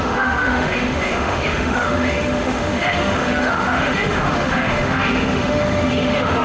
Braunschweig Hauptbahnhof, Bahnsteig, rec 2004
Brunswick, Germany